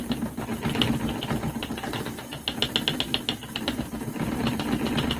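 Spinning wheel running as yarn is spun, with a fast, even ticking (about a dozen ticks a second) that comes and goes over a low steady hum.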